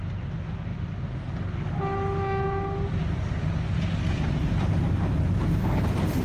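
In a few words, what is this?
train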